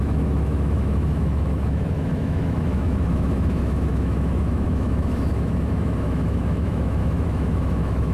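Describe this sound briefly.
Cummins ISC diesel engine of a 2002 Blue Bird CS transit bus running steadily under way, heard from inside the bus together with road noise.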